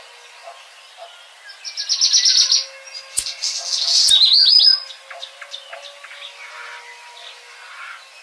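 Birds chirping, with two loud runs of rapid, high chirps about two and four seconds in over fainter scattered calls. Two sharp clicks fall between them.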